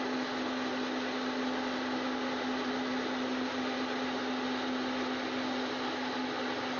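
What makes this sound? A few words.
milling machine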